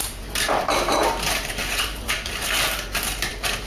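Dry fried tortilla chips crackling and rustling as handfuls are lifted from a plastic colander and dropped into a glass baking dish, in several irregular crunchy clatters.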